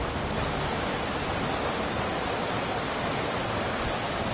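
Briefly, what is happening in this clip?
Water from an artificial rock waterfall pouring steadily into a swimming pool: a constant rushing splash.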